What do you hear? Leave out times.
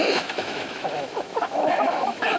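A flock of backyard chickens clucking quietly.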